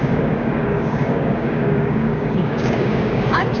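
A steady low hum and murmur of background ambience, with a short rising vocal sound shortly before the end.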